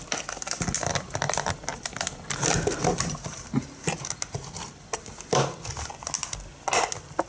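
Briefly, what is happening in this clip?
Clear plastic cube box being gripped, squeezed and pried at by hand: plastic crinkling with irregular clicks and snaps as it resists opening.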